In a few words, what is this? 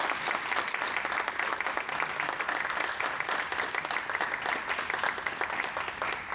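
applause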